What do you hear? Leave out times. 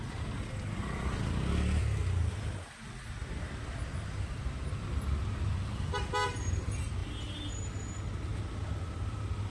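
Busy street traffic: auto-rickshaw and car engines running with a steady low rumble, and vehicle horns tooting.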